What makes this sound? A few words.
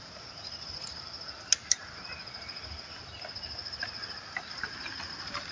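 insects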